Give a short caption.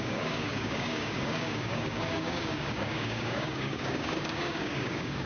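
Several motorcycle engines running at low revs as the bikes roll slowly close by, a steady loud rumble with slight rises and falls in pitch.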